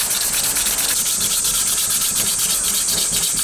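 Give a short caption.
Wet-sanding a metal sierra cup with 1000-grit waterproof sandpaper under a running tap: continuous rapid rubbing strokes over the steady hiss of running water.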